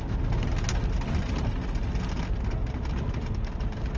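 Steady engine drone and road noise inside a semi truck's cab while driving, with a single brief click about a second in.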